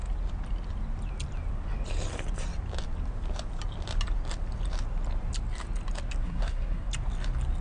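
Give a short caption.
Close-miked eating of beef noodle soup: chewing and slurping yellow egg noodles and beef, with many short clicks and small scrapes of spoon and chopsticks, over a steady low rumble.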